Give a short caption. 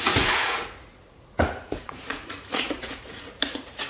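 Cardboard packaging being handled: the cardboard box and its insert scraping and rubbing against the air purifier's plastic housing as they are pulled off and set aside.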